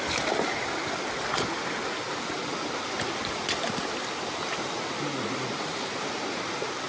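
Small rocky stream rushing over stones and through a riffle: a steady wash of flowing water. A few light knocks stand out about half a second in and again around three and a half seconds in.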